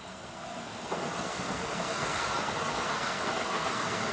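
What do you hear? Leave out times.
Keikyu Main Line electric train running by on the station track.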